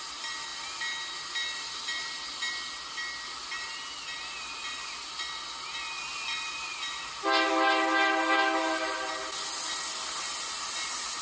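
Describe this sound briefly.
An approaching diesel passenger train on a steel truss bridge.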